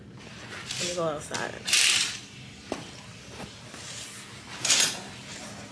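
A woman's brief vocal sound about half a second in, then two loud rustling bursts about one and a half and four and a half seconds in, as of a phone being handled close to its microphone.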